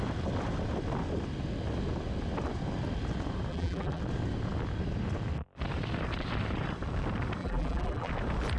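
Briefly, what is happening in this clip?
ATV riding noise: the quad bike's engine running under heavy wind buffeting on the microphone, steady throughout.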